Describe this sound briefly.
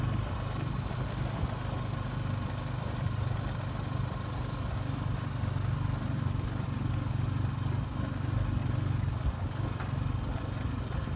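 Honda ATV engine running steadily while riding, with wind buffeting the phone's microphone.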